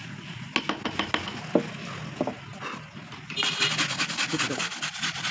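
A hand rubbing and brushing rapidly across a freshly carved wooden relief panel to sweep off dust and chips: a dense, fast scratchy swishing that starts about three and a half seconds in, after a few light knocks.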